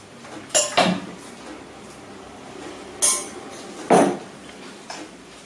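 Stainless steel tableware (a steel bowl, spoon and plate) clinking and knocking a few times as food is served, with the loudest knock a little over three and a half seconds in.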